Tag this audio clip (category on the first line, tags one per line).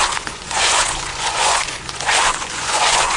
Sound effects > Natural elements and explosions
footsteps
grass
step
steps
walk
walking